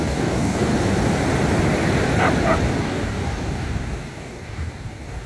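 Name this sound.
ocean waves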